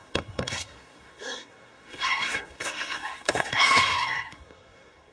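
A few knocks and footfalls in the first second, then a wounded baby dragon's high-pitched squealing cries: a short one about two seconds in and a longer, held one about four seconds in.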